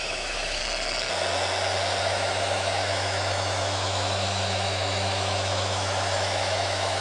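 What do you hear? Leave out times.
Electric car polisher running with a foam pad pressed against a painted door pillar, working compound into the paint.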